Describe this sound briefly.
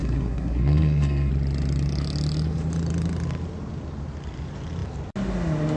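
Mercedes C63 AMG V8 running at idle.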